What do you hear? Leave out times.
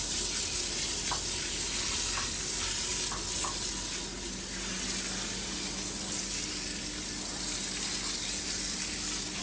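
Water spraying steadily from a hand-held hose onto a cat's coat in a stainless-steel grooming tub, a continuous hiss, over a faint low steady hum.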